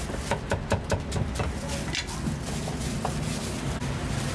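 Cooking utensils clicking and knocking against cookware several times in the first two seconds, over a steady low rumble.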